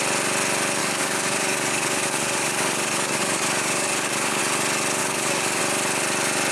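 A small engine running steadily at one constant speed, with a fast, even pulsing beat.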